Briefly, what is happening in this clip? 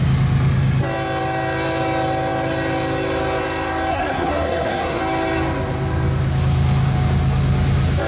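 Approaching diesel freight locomotive's air horn sounding the grade-crossing pattern.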